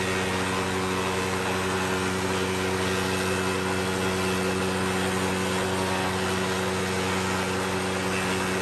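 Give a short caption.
Table-mounted spindle moulder (wood shaper) running, its motor giving a steady, even hum while the spinning cutter head cuts into a wooden board fed by hand along the fence.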